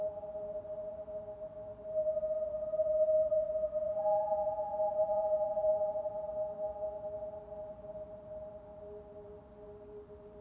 South Lanarkshire, UK - Swinging tube
Recorded with H4N and stereo microphone (Audio-technica, AT822) at the Hamilton Mausoleum, the longest lasting echo for a man-made structure (Perhaps, just in Scotland?).